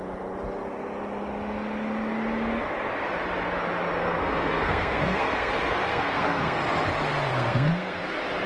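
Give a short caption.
A VW VR6 running with almost no exhaust, revving and pulling.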